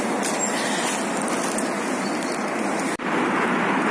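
Steady outdoor background hiss with a few faint rustles; it drops out for an instant a little past three seconds and comes back slightly louder.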